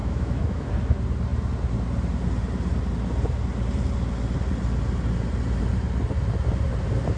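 Heavy lifting machinery running steadily during a crane lift, a constant low engine rumble, with wind on the microphone.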